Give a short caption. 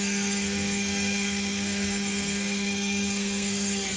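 Mazak Integrex 100-IV ST's milling spindle running at 12,000 rpm with a steady high whine.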